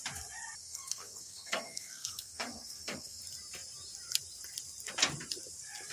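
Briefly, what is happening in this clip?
Firewood fire crackling and popping under a cooking pot, with irregular sharp snaps throughout.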